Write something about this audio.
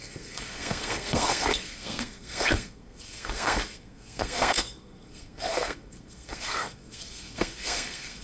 fabric rustling and sliding
me sliding a pair of lock-jaw pliers on some jeans in an attempt to try and get that zipper-like unholstering sound.
rustling, foley, fabric, movement, clothes, jeans, sliding